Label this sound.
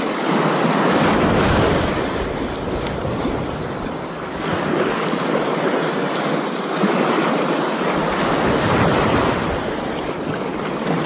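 ocean waves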